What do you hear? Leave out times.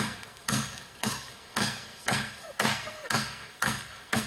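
Gransfors Bruks Outdoor Axe chopping into the base of a standing wrist-thick maple sapling, always striking in the same direction.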